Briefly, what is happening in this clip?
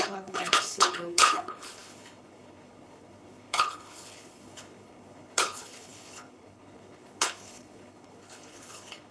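A spoon scooping whipped egg whites out of a blender beaker and tapping against its rim and the plastic mixing bowl: sharp, irregular clicks and knocks.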